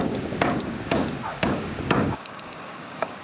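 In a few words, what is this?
strikes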